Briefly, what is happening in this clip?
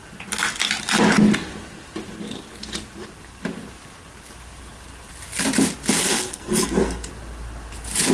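Knife cutting bok choy stems on a cutting board, in several short bursts of cuts and taps with pauses between.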